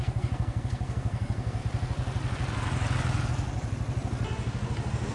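Small engine idling with a steady, rapid low chugging of about ten beats a second.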